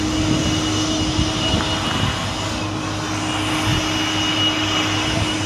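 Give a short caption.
Steady mechanical drone, like an engine running, with a thin high whine above it.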